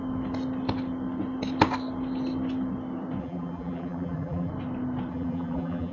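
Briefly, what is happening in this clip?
Two people eating noodles and fried rice: noodles slurped and chewed, with sharp, scattered clicks of metal forks against steel plates, a few louder than the rest.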